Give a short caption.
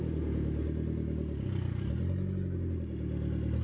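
Nissan S14's engine running at low revs, its pitch rising and falling slightly and steadily throughout.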